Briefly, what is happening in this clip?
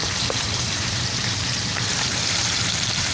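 Bacon frying in a cast-iron skillet: a steady sizzle flecked with small crackles.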